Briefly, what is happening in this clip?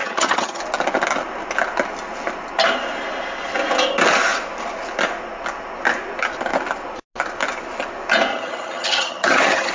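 Aggressive inline skates rolling over stone paving and concrete steps. Frequent sharp clacks and scrapes come as the skate frames hit and slide on a metal stair handrail and the steps during repeated trick attempts.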